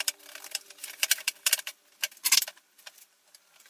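Thin wooden strips clacking and knocking against each other as they are shifted by hand on a workbench: a quick irregular run of light knocks, loudest about two and a half seconds in, then quiet.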